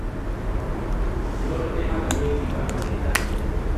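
Steady low hum of room noise, with a faint voice partway through and two sharp clicks in the second half.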